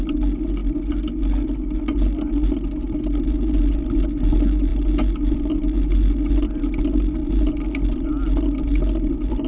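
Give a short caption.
Wind rumbling on a bike-mounted action camera's microphone together with the steady noise of mountain-bike tyres rolling over a gravel track.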